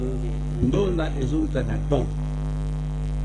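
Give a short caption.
Steady electrical mains hum.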